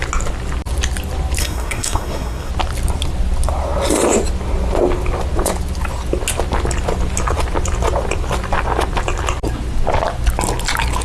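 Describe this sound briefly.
Close-miked chewing of raw salmon sashimi: wet mouth smacks and many small clicks throughout.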